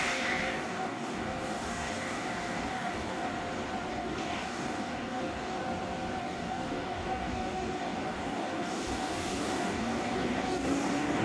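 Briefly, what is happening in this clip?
Kotoden electric train pulling away from the platform.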